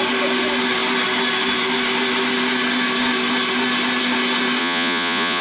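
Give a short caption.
Electric meat grinder running steadily, its motor humming while it minces pieces of raw chicken fed into it.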